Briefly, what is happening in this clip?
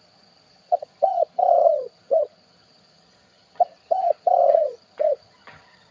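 Spotted dove cooing.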